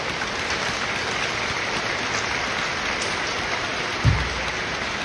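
Stadium crowd applauding steadily, the clapping that greets a player's name during a starting-lineup announcement over the public address. A brief low thump about four seconds in.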